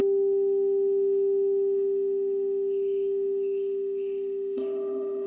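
Crystal singing bowls ringing with a steady, sustained tone that slowly fades. Near the end another bowl is struck, adding a higher tone over the first.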